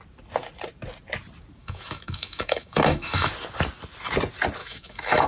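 A handheld tape runner laying adhesive onto a cardstock panel in short rasping strokes, among small clicks of paper being handled. The loudest stroke comes about two and a half seconds in.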